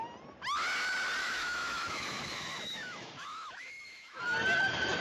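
A girl screaming on a roller coaster ride: one long high scream starts about a second in and fades away, and another scream rises near the end. A rush of wind noise runs under the screams.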